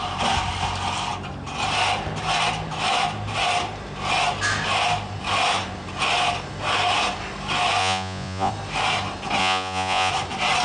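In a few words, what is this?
plastering float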